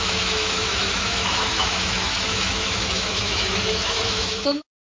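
Paste-coated prawns sizzling steadily in hot oil in a frying pan, just after going in. The sound cuts off suddenly near the end.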